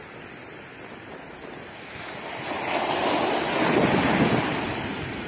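Ocean surf at the shore: a wave breaks and washes in, a noisy rush that swells from about halfway through and fades near the end, over a faint steady hiss.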